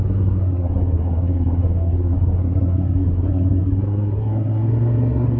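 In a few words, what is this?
ATV engine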